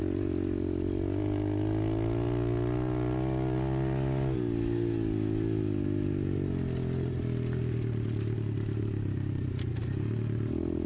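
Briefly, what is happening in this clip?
Dirt bike engine running under way on a gravel trail, its pitch rising and falling with the throttle, dipping and climbing again several times.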